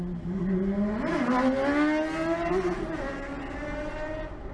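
Motorcycle accelerating hard past, its engine note climbing through the gears. The pitch drops at a gear change about one and a half seconds in and again near three seconds, and the sound is loudest in between before settling as it pulls away.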